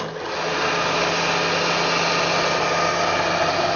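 A sharp click from the Bridgeport milling machine's head switch, then its 1 hp three-phase motor and spindle spin up over about half a second and run steadily.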